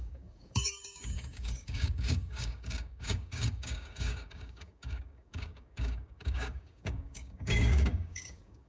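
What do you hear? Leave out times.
Metal clicking and clinking as a threaded steering-column compressor tool is backed off to release the spring tension and lifted off the column.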